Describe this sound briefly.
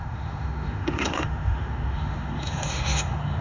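A few sharp metal clinks and taps as the knife sections and tools of a sickle bar mower's cutter bar are handled.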